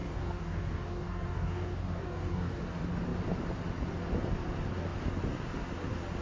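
Small motorboat under way: its engine hums steadily, over a constant rush of water and air.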